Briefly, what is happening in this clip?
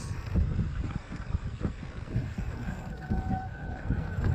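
Mountain bike rolling over loose rock and gravel, tyres crunching and the bike rattling and knocking over bumps, under constant wind rumble on the camera's microphone.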